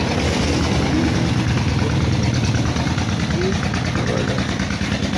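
Small motorcycle engine running steadily at idle, a rapid, even putter, with a few faint voices in the background.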